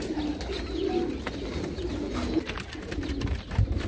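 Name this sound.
pigeon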